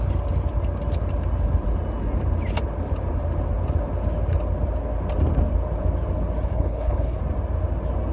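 Steady low rumble of a car's engine and tyres on the road, heard from inside the cabin while driving, with a few short clicks.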